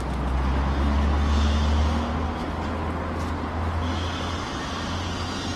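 Low engine rumble of a motor vehicle, swelling about half a second in and then easing, over steady outdoor background noise. A higher hiss comes and goes twice.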